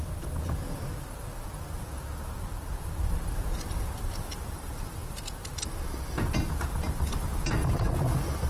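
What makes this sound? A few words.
metal hardware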